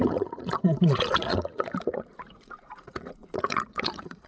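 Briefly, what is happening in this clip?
Water gurgling and sloshing around the camera as a snorkeler swims and dives, in irregular swells with scattered clicks and a few short, muffled, voice-like glides.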